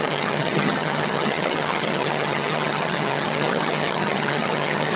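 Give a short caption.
Water of a shallow man-made stream rushing and burbling over rocks in a steady wash, with a few brief louder pops.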